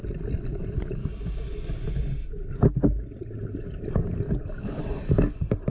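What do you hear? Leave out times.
Underwater sound on a scuba dive.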